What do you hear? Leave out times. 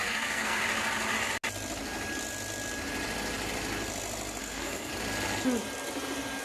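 Electric hand mixer running steadily, its beaters whipping cream in a stainless steel bowl.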